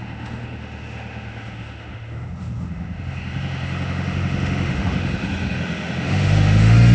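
Isuzu V-Cross pickup's diesel engine running at low revs, then revving up and getting much louder about six and a half seconds in, its pitch climbing.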